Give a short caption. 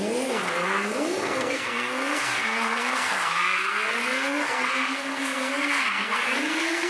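Nissan R34 Skyline Tommy Kaira engine revving up and down again and again while drifting.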